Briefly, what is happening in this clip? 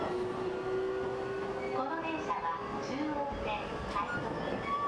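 Inside an E233-series electric motor car.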